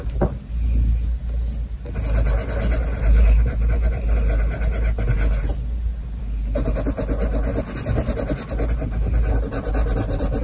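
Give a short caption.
Coloured pencil scratching on paper in short back-and-forth strokes as a flower is shaded in, with a few brief pauses between bursts of colouring.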